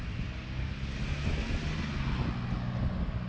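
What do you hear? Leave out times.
A motor engine passes at an even pitch.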